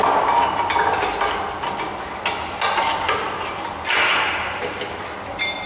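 Scattered metallic clicks and taps of a flat screwdriver and steel brake pad against the front brake caliper bracket as the pad's retaining clip is pushed and the pad worked out. The sharpest click comes about four seconds in, and a short ringing clink near the end.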